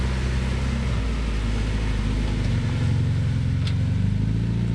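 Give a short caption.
Engine of a Fiat 500-bodied off-roader on a Suzuki Santana chassis running at low speed as it crawls over a dirt mound, its engine speed rising and falling a few times, with occasional short clicks and knocks.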